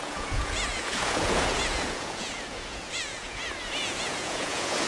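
Sea waves washing in, swelling twice, with many short bird chirps over them and a brief low thump about half a second in.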